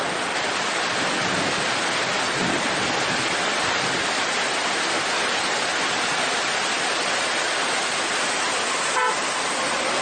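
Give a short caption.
Heavy rain pouring steadily and drumming on the road.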